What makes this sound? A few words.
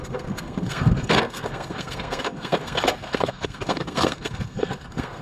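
ladder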